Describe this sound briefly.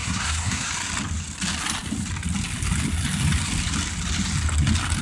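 Heavy rain on the car's roof and windshield, heard from inside the moving car, over a low rumble of engine and tyres on the wet road.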